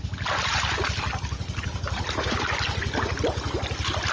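Water splashing and trickling as hands work through shallow water, loudest about half a second in and again near the end, over a steady, rapid low chugging from an engine.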